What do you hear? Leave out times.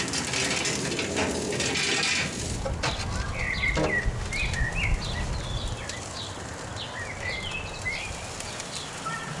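Small songbirds chirping again and again in the background of an outdoor yard.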